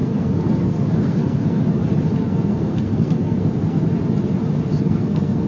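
Cabin noise of an Airbus A380 on its takeoff roll: its four Rolls-Royce Trent 900 engines at takeoff thrust, a loud, steady roar with a low rumble and a faint steady hum.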